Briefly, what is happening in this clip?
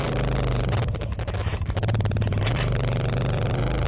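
Kawasaki Brute Force 750 ATV's V-twin engine with Muzzy exhaust running under load over a rough forest trail, loud and mixed with wind and bumping noise.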